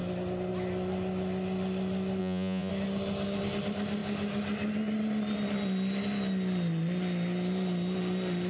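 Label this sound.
pickup truck engine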